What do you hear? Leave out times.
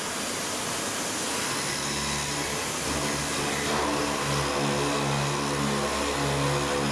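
Milling head of a Parpas THS100X machining centre (TMT50 head) cutting a pocket into a metal block.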